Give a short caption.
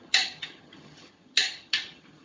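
Snap-on click-type torque wrench clicking off at 25 ft-lb on the LS1's ARP cylinder-head bolts, on the first pass of the torque sequence.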